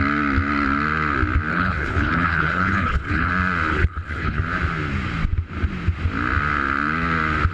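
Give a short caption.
2004 Honda CRF250R's single-cylinder four-stroke engine revving hard and rolling off again and again while riding a dirt motocross track, its pitch rising and falling through the gears.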